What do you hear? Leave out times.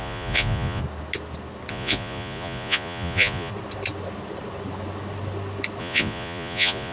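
Knife whittling a hard wooden chopstick: sharp, irregular clicks as the blade snaps off shavings.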